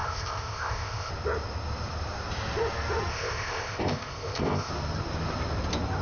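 Two sharp knocks about half a second apart as a makeshift shelter's wooden panel door is pushed and shifted, over a steady low hum of distant city traffic.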